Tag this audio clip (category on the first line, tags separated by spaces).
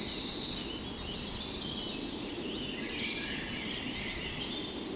Soundscapes > Nature
data-to-sound natural-soundscape weather-data sound-installation raspberry-pi soundscape phenological-recording modified-soundscape field-recording Dendrophone alice-holt-forest nature artistic-intervention